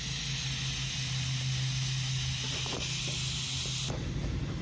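Electric angle grinder with an abrasive disc running steadily as it grinds paint and surface rust off a van's lower door edge down to bare metal: a low motor hum under a steady hiss. The hiss cuts off sharply about four seconds in.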